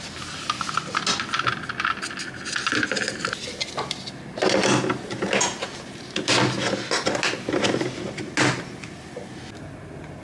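Plastic microwave egg cooker being handled: eggs clicking into the tray, the dome lid knocked into place and the side clips snapped shut, in a string of light clicks and then several sharper knocks, the last about eight and a half seconds in.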